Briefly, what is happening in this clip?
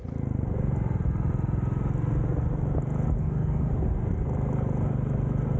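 Motorcycle engine running steadily while riding at a cruising pace.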